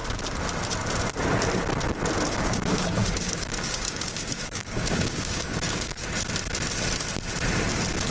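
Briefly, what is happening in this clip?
Steady rain from a tornado-producing thunderstorm: a continuous rushing noise broken by many sharp taps of drops striking close by.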